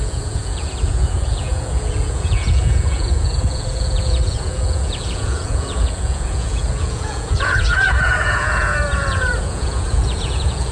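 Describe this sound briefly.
Outdoor rural ambience.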